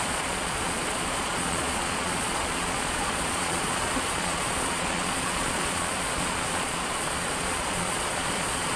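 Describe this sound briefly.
Heavy rain falling.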